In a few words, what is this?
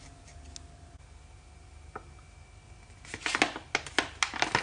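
spoon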